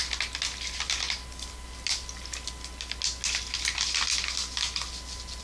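Plastic water bottle being shaken and handled to mix in drink flavouring: irregular crinkling clicks and crackles of the thin plastic.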